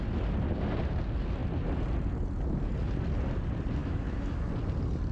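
Wind rushing over an action camera's microphone on a moving mountain bike: a loud, steady rumbling noise with no pitch to it.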